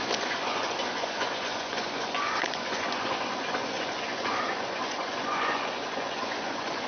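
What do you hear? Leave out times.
Steady hiss of water flowing in a channel, with a few faint clicks.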